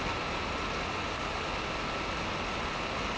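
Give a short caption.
Steady hiss of background noise with a faint steady high tone, and a couple of faint ticks.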